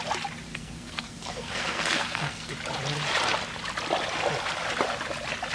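Hands splashing and sloshing through shallow muddy water in irregular small splashes, busiest about one and a half to three and a half seconds in.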